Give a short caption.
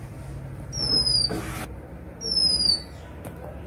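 Oriental magpie-robin calling.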